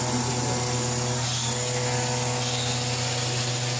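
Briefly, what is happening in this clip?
Hand-held hoof grinder (angle grinder with a trimming disc) running against a cow's hoof, its whine sagging and recovering as it cuts.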